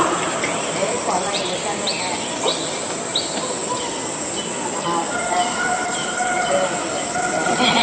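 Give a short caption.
Steady, high-pitched drone of insects with a few short bird chirps scattered through it.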